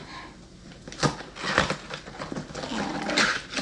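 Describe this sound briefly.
Cardboard box of frozen sausage patties being torn open by hand and the plastic pouch inside pulled out: irregular rustling, crackling and tearing, with a few sharper snaps.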